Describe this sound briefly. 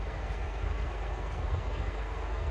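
Steady rumble of road traffic: a lorry and cars idling in a queue at the lowered level-crossing barriers.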